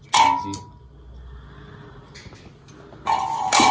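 A square steel electrical box set down by the robot's gripper lands with a metallic clank that rings briefly. Near the end comes a second, louder burst of metal clatter, as the gripper works among the steel boxes.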